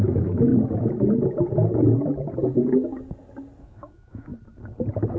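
Underwater bubbling of a scuba diver's exhaled breath from the regulator, a low, gurgling burble full of small pops. It fades out a little past the middle and starts again for the next exhale near the end.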